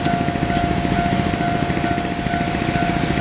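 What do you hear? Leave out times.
Two-car JR Kyushu KiHa 47 diesel railcar running past, its diesel engine rumbling steadily.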